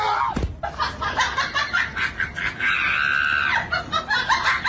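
People laughing and shouting in excitement in short bursts, with one held high shout or scream about three seconds in.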